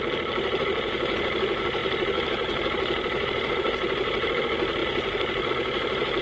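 Boat engine running steadily at an even, unchanging pitch, heard from on board.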